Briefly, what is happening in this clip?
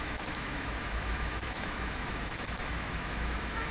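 Clicking on a computer: short sharp clicks, mostly in close pairs, in about five groups, over a steady low hum.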